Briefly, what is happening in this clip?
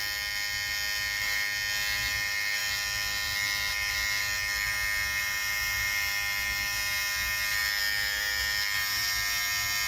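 Cordless electric hair trimmer buzzing steadily while it edges the beard line along a man's cheek.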